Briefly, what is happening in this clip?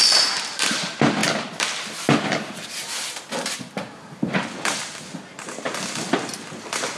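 Fireworks going off.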